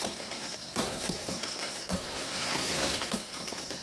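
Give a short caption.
Irregular clattering: many quick clicks, knocks and cracks of hands working dry material.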